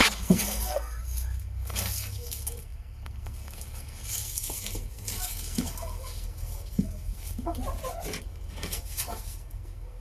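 Laying hens on a straw nest giving scattered quiet clucks, with a few sharp clicks and rustles of straw in between.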